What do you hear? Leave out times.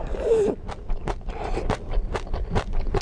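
A mouthful of crunchy mixed seeds with yogurt being chewed, a dense, continuous run of small crackling crunches.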